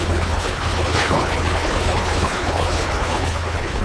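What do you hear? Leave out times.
Sea water washing and surging with wind, a steady low hum underneath.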